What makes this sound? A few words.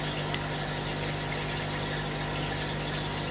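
machine hum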